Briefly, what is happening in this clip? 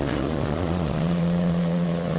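Onboard sound of a dirt track modified's GM 602 crate small-block V8 running hard in a race. The engine note drops and climbs back up several times as the car goes on and off the throttle around the track.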